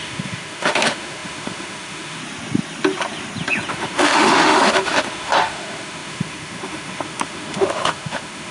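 Scattered light clicks and knocks of camp gear being handled, with a brief rustle about four seconds in.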